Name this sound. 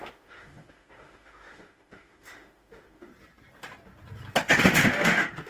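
pouring milk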